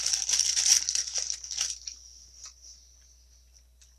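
Crinkling of the white wrapping sheet under a gyro as a hand handles it, a dense crackle lasting about two seconds, followed by a few faint light clicks.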